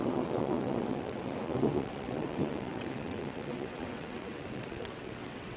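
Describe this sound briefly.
Rain falling on floodwater as a steady hiss.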